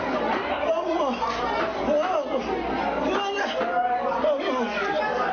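Voices talking continuously, several people overlapping in chatter.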